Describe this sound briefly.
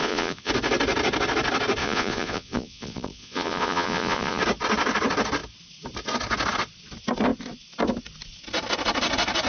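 Birds chirping.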